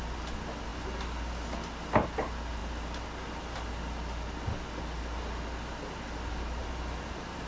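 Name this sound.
air pump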